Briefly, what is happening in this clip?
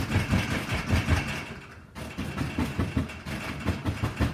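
A paintbrush tapping rapidly against a stretched canvas as oil paint is dabbed in wet-on-wet, the taut canvas answering each tap. The tapping comes in three long runs with brief pauses between them.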